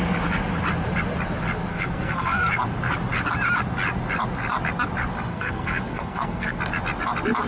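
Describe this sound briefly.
A flock of mallards and domestic ducks quacking, with many short calls over a steady low rumble.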